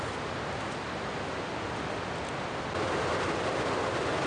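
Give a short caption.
Mountain creek rushing over boulders in white-water cascades: a steady rush of water that jumps abruptly in loudness and tone a few times.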